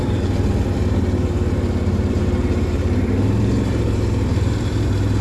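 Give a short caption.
Can-Am 1000 ATV's V-twin engine running at steady, moderate throttle while riding.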